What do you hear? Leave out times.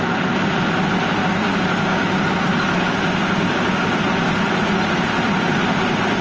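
Tractor-driven mini rice mill running steadily while hulling paddy: an even, unchanging mechanical hum of the mill and the tractor engine powering it.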